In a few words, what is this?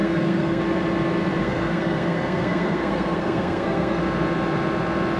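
locomotive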